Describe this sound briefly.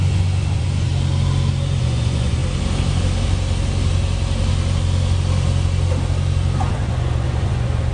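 Cabin noise of a Cessna light aircraft: the piston engine and propeller give a steady low drone, mixed with rushing air, during the landing.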